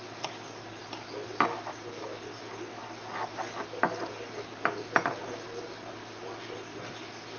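Scattered light clicks and taps from a kitchen knife and hands at work on an orange as it is cut and peeled. They fall in small clusters around the middle of the stretch, over a faint steady hiss.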